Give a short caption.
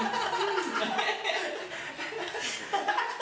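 A group of men laughing loudly together.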